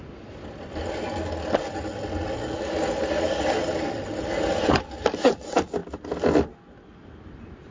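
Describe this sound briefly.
A Razor e-bike being taken up wooden stairs.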